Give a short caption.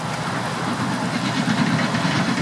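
Steam locomotive working hard as it hauls a train of coaches past.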